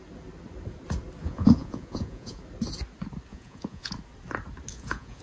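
Dog chewing and gnawing, heard as faint, irregular little clicks and crunches.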